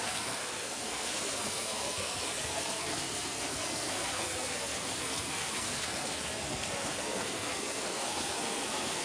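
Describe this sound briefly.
Mountain stream cascading down small waterfalls over rocks: a steady rush of water.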